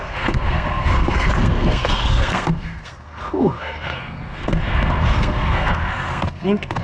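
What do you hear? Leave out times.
Stunt scooter wheels rolling on concrete.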